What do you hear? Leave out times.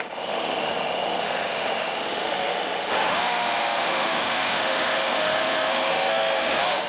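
Wood-Mizer LT15 sawmill's engine driving the band blade.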